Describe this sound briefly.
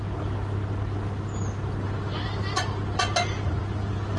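Screwdriver and pliers tightening a wire terminal screw in a rice cooker's base: light scraping.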